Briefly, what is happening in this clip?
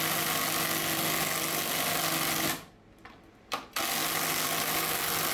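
Two 20V brushless mid-torque impact wrenches, a Kimo and a Hercules, hammering together on high as they drive 8-inch lag bolts with 19 mm sockets into a wooden beam, a loud steady hammering.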